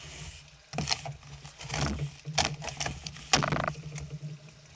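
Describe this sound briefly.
Utility knife slicing packing tape on a cardboard box, with cardboard scraping and several sharp crackles as the tape splits and the flaps are pulled apart, over a steady low hum.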